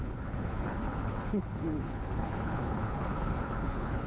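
Wind rushing over the microphone with the steady drone of a Yamaha MT-15's 155 cc single-cylinder engine, cruising in sixth gear at about 80–85 km/h.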